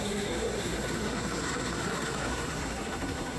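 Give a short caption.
Heavy truck engine running steadily, a continuous low rumble with no breaks.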